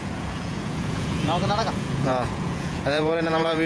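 Steady hum of road traffic from cars on the adjacent road, with a person talking over it in the second half.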